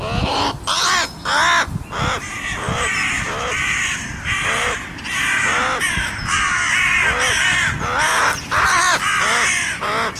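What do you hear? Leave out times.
A crow giving harsh caws over and over while it fights off a northern goshawk that has it in its talons.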